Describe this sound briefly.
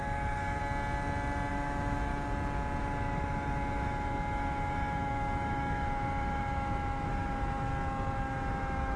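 Yamaha FZ6 Fazer 600 inline-four with a straight-through 'só o cano' exhaust (no muffler) running under way at high, nearly steady revs, with wind rush on the microphone.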